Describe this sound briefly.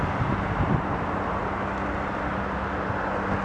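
Outdoor street ambience: a steady hum of road traffic with a low engine drone underneath.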